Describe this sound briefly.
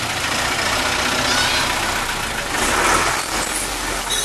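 A bus engine running as the bus passes close by.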